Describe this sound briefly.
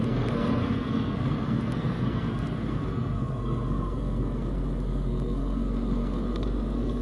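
Fiat Panda Cross driving on a snow-covered road: a steady engine note with a low rumble and tyre and road noise. The pitch rises and falls a little as the car takes the bends.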